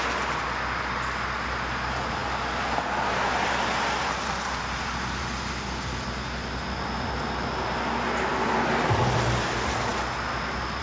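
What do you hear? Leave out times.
Cars driving past on a wet road.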